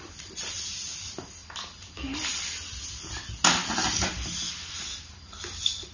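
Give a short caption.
Rubber balloons being handled and stretched by hand, giving short rustling, hissing bursts several times.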